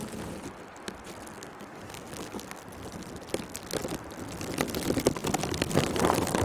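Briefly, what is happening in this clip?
Gusting wind buffeting the microphone, with a steady crackle of small clicks and pops.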